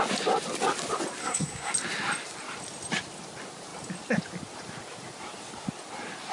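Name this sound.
dog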